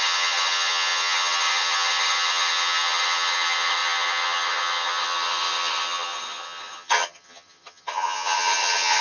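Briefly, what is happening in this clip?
Stainless steel electric kettle heating water.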